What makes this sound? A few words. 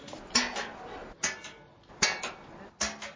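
clank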